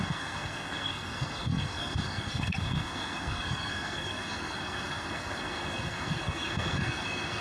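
Open-country ambience: small birds chirping over irregular gusts of wind on the microphone, with one sharp click a little under three seconds in.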